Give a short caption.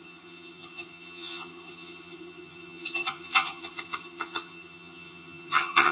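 Spatula and cooking utensil clinking and scraping against a nonstick frying pan as a rolled omelette is turned.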